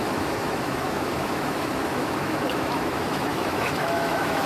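Steady rushing of a shallow river flowing over rocks, with faint voices near the end.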